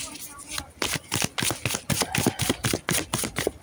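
A deck of divination cards shuffled by hand: a quick, uneven patter of card flicks starting about a second in.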